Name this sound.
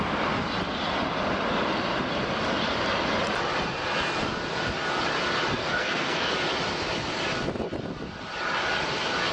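jet engine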